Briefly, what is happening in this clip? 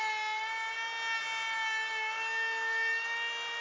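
Makita cordless trim router running with a steady high whine.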